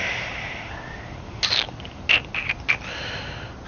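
A few faint, short taps and scrapes of a dry-erase marker being handled at a whiteboard, after a soft hiss near the start.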